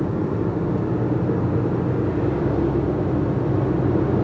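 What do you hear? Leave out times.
Steady engine hum and road noise of a car driving along, heard from inside the cabin.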